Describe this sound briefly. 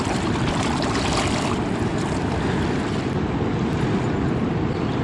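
Steady rushing of the Niagara River's current at the Whirlpool, an even noise with no breaks.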